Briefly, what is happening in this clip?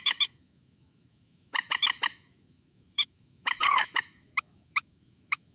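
Common moorhen calling.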